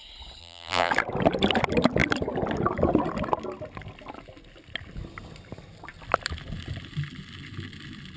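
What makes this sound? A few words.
water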